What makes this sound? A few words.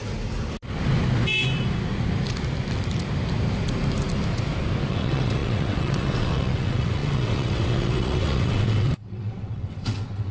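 traffic, ATM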